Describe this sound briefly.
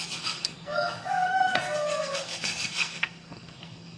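Kitchen knife chopping meat on a plastic cutting board, giving irregular sharp knocks.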